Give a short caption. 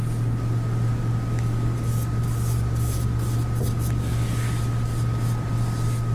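Flat paintbrush swishing matte medium over paper collage strips: faint, irregular brush strokes on paper, under a steady low hum.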